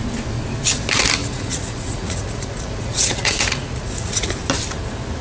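Paper trading cards (1992 Upper Deck Minor League baseball cards) being leafed through by hand, one card slid off the stack at a time. There are a few short, soft flicks and swishes of card stock over a low steady hum.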